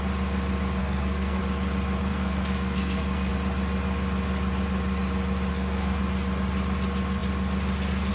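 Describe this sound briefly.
Foley Belsaw M-14 circle sawmill finishing a cut through a log.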